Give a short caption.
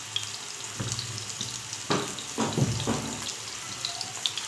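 Minced-chicken seekh kebabs frying in ghee in a nonstick pan, with a steady sizzle and crackle of hot fat.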